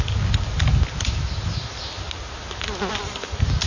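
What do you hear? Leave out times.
Tent pole clips snapping onto the poles of a military dome tent as it is pitched.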